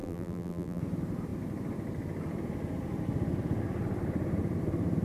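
Motorcycle engine running steadily as the bike rides slowly through traffic, heard up close from the bike itself, growing slightly louder in the second half.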